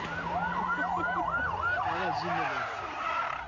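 Emergency-vehicle sirens yelping, two fast up-and-down sweeps running out of step and crossing each other, over a low steady hum.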